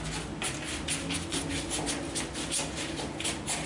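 Large goat-hair hake brush swishing paint across watercolour paper and working it in the palette: a faint, irregular run of short, soft brush strokes, several a second.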